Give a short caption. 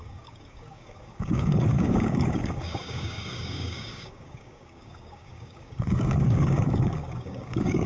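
Scuba diver breathing through a regulator underwater.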